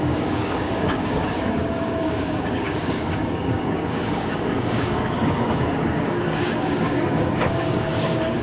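Car running along a narrow mountain road: a steady engine and tyre rumble with a few small clicks and rattles.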